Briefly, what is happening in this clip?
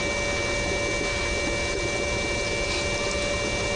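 Steady electrical hum with faint high steady tones above it, and a faint tick or two.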